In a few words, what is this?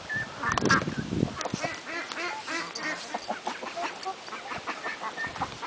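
chicken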